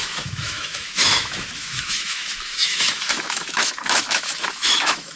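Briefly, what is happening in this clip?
Scattered knocks and thumps as a pot and a charred leaf-wrapped bundle are set down on a bamboo table, with the dry leaf wrapping crinkling and tearing as it is handled.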